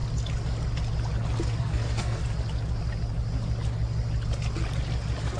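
Marine engine running with a steady low drone, under a continuous rushing hiss of water.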